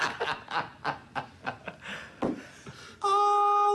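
Men laughing in a run of short bursts, then a man's voice sings one long steady high note about three seconds in, stepping up to a higher note near the end.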